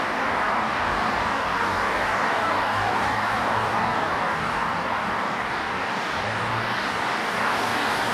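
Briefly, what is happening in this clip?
Steady road traffic on a wide multi-lane city boulevard.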